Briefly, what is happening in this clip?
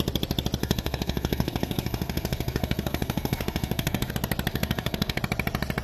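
Boat's diesel engine running steadily on the river, a fast, even chugging.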